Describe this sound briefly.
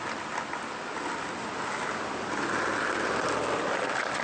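Street ambience.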